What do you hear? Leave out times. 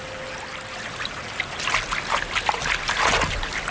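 Rushing water of river falls and rapids.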